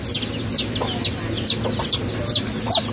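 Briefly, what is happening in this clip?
A brood of Muscovy ducklings peeping without pause.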